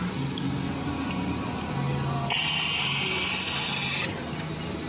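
Soda fountain dispenser pouring a drink into a cup: a click about two and a half seconds in, then a hissing spray for about two seconds that stops abruptly.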